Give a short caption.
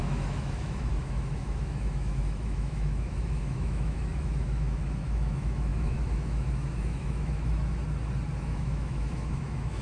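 Steady road noise heard from inside a moving car: a low engine and drivetrain rumble with tyre hiss on a wet road.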